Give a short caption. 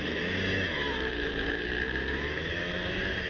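Small two-stroke moped engine heard from on board while riding.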